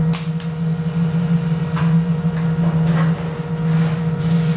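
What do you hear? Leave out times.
A frozen polymer Glock 17 magazine, cold-soaked to −60 °C and loaded with dummy 9mm rounds, hits a concrete floor after a drop of about seven feet.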